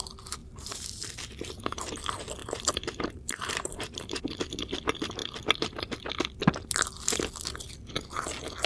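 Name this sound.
chewing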